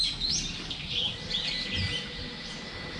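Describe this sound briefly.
Small songbirds chirping.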